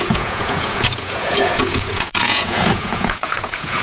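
Irregular small clicks and light rattles of fingers handling the wire connectors on a floor-mounted headlight dimmer switch.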